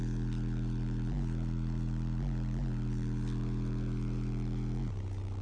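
Twelve DB Drive WDX 8-inch subwoofers playing a loud, sustained bass note with a stack of buzzing overtones, heard inside the vehicle's cab. The note dips briefly three times, then drops to a lower note about four and a half seconds in.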